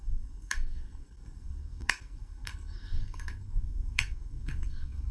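Small hot glue gun worked by hand, giving sharp clicks as the trigger is squeezed to feed glue: three loud clicks and several fainter ones, over a low rumble.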